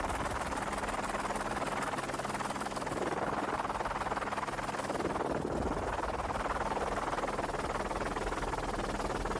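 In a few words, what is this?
helicopter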